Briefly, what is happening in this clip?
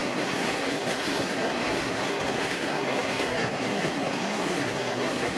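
Empty DMIR iron ore hopper cars of a freight train rolling past: a steady rolling rumble, with the clatter of wheels over rail joints.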